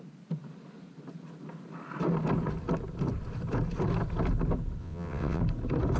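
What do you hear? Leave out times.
Irregular knocks, bumps and scrapes on a plastic sit-on-top kayak's hull, carried through the hull to the mounted camera as a deep rumble, as the angler shifts and reaches around in his seat.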